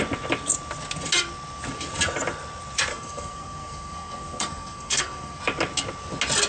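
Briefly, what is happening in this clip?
Scattered small clicks and rustles of hands handling wires and a plastic wire connector.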